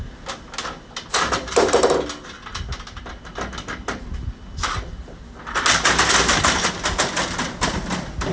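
Accordion hurricane shutter panels rattling and clicking as they are pushed along the track and fastened shut. There are two bursts of clatter, a short one near the start and a longer one about six seconds in, with single clicks between.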